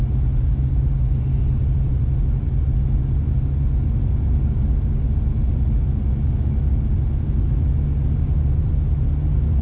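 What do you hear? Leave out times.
Steady low rumble of a car driving, engine and tyre noise heard from inside the cabin, with a few faint clicks.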